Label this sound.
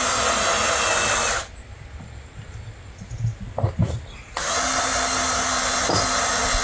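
drill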